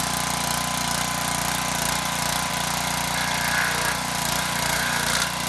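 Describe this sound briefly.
Crary BearCat walk-behind stump grinder's small gas engine running steadily while the cutter wheel grinds into a stump. Several stretches of rapid clattering come in as the teeth bite into the wood.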